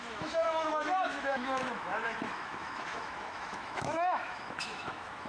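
Players' voices calling across an outdoor football pitch, with a short shout and a sharp knock about four seconds in, over faint steady outdoor noise.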